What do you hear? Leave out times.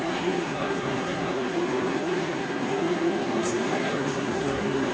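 MAN Lions City city bus heard from inside the passenger cabin while driving: steady engine and drivetrain running with road noise and a constant whine.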